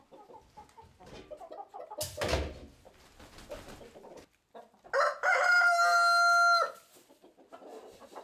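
Chickens clucking in a barn, with a rooster crowing once, long and loud, about four and a half seconds in; a brief thump sounds about one and a half seconds in.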